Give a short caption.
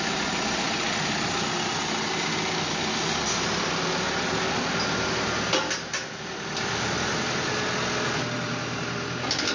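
Farm tractor's diesel engine running steadily as the tractor drives its front-loader bucket through manure.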